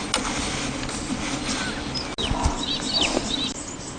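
A single sharp click about a third of a second in, then faint bird chirps over a quiet bush background.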